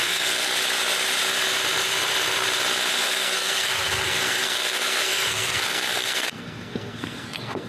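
Cordless drill running steadily while the side of its bit grinds a bolt hole in an air-filter intake adapter out into a slot. The drill stops suddenly about six seconds in, followed by a few light clicks as the part is handled.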